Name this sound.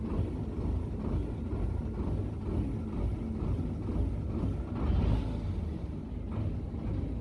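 diesel engine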